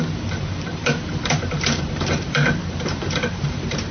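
Screwdriver driving a mounting screw into the back of a computer monitor: a scatter of light, irregular clicks and taps, the loudest about two and a half seconds in, over a faint steady hum.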